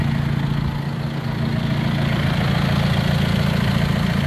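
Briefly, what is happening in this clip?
John Deere 6130R tractor's four-cylinder diesel engine idling steadily, a low even hum.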